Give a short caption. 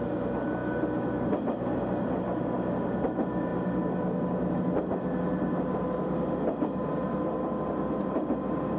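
KiHa 100 diesel railcar running along the track, heard from inside the car: a steady diesel engine note that drifts slowly with speed, over rail noise with scattered clicks of the wheels on the rails.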